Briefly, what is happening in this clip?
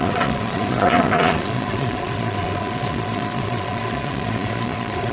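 Steady hum of a commercial kitchen exhaust hood.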